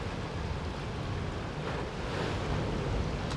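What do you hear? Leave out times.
Water spilling over a small step and running between pebbles.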